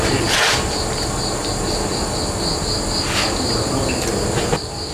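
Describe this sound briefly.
Crickets chirping in a steady, pulsing high trill. Over it come a few short scraping, rustling noises.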